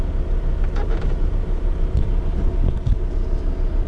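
A car driving slowly with a steady low rumble, and a few dull knocks a little past two and three seconds in.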